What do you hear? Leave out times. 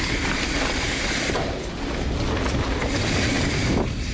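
Wind noise on the microphone mixed with tyre roar and the rattle of a mountain bike riding fast down a rough dirt trail, with many small knocks as it hits bumps.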